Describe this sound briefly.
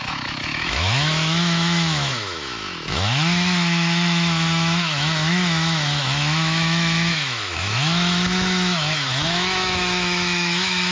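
Two-stroke chainsaw cutting a mahogany tree.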